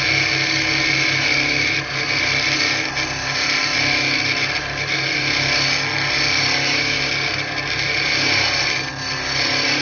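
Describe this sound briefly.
Wood lathe running with a steady motor hum while a gouge cuts a spinning fountain-pen blank, the cut giving a continuous hiss as shavings fly off: roughing the pen body to a rounded profile.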